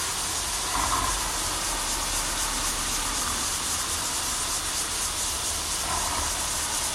楊梅區民富路三段, Taoyuan City - Next to the railroad tracks
Next to the railroad tracks, Traffic sound, Cicadas, The train passes by, Zoom H2n MS+XY